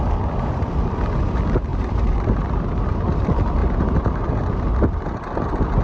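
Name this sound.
train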